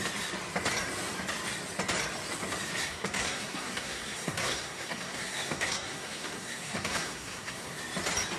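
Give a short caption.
Metal lathe running and cutting steel with coolant spraying: steady machine noise with frequent sharp clinks.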